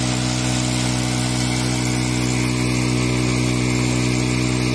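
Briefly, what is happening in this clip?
Honda CD 70 motorcycle's single-cylinder four-stroke engine running steadily at a constant speed, driving a tubewell water pump. Water gushes from the outlet pipe into a concrete tank.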